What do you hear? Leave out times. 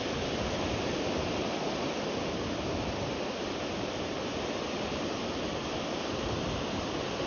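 Ocean surf washing steadily onto the beach, swelling and easing, with wind buffeting the microphone.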